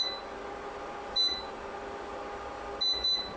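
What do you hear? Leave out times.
Induction hob's touch-control panel beeping as it is switched on and its power set to bring a pot to the boil: two single short high beeps.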